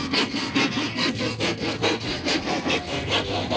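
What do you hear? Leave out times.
Handsaw cutting through a plywood formwork sheet in quick, steady back-and-forth strokes.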